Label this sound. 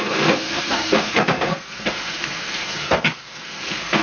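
water tap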